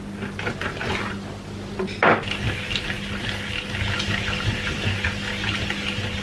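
A single sharp knock about two seconds in, then a steady soft hiss of a ball of bread dough being rolled round by hand on a silicone baking mat.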